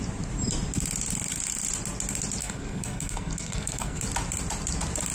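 Shimano Digitana SLS conventional reel turning with its anti-reverse set to one-way, giving fast runs of ratcheting clicks about half a second in and again near the end, with scattered clicks between.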